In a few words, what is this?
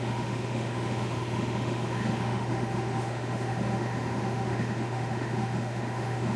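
machine hum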